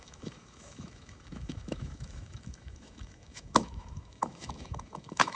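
Rocks striking thin lake ice: sharp cracks about two thirds of the way in and again near the end, with a lighter tap in between. Each loud hit is followed by a brief ringing tone from the ice sheet.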